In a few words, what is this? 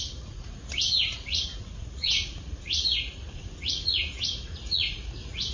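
bird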